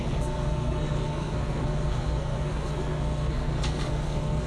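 Steady low hum and hiss of a large store's background ambience, likely ventilation, with a faint steady tone. A brief click comes about three and a half seconds in.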